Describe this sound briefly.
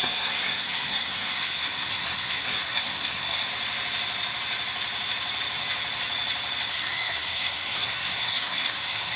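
Large sawmill band saw running steadily, ripping a long log lengthwise into planks.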